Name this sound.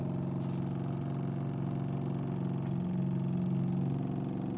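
alternator motor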